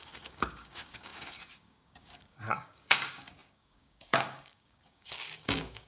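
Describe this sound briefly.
Hands rustling in a cardboard box and handling a stack of acrylic plates in plastic wrap, with several sharp knocks as things are set down on a wooden table.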